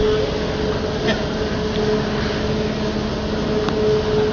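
Aerial ropeway machinery running: a steady mechanical rumble with a hum that swells and fades about once a second. A sharp click sounds near the end.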